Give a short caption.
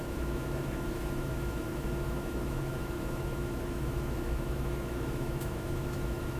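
Steady background hum with a few constant low tones, like equipment or ventilation noise in a small room, unchanged throughout.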